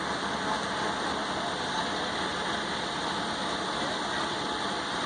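A train's diesel engine idling steadily, with the dense, even noise of a busy platform around it.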